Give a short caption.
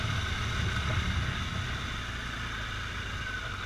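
Motorcycle engine running steadily at low speed on a gravel track.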